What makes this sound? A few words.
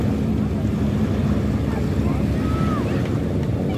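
jet ski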